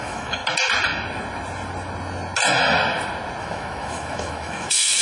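A couple of sharp clicks, then two sudden bursts of hissing about two and a half seconds apart, each fading away over about a second; the second is louder and higher.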